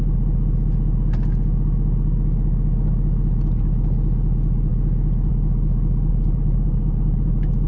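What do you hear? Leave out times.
Tow vehicle's engine idling steadily with a fine, even beat.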